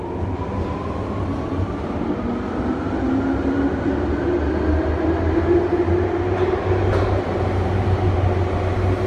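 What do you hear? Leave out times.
Tokyu 8500 series electric train pulling out of an underground station platform. Its traction motors whine in several tones that climb steadily in pitch as it accelerates, over a low rumble from the wheels that grows louder.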